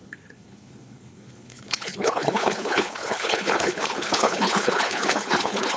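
Water splashing and sloshing as a hand swishes muddy plastic toy animals around in a basin of water, starting about one and a half seconds in and running dense with small splashes.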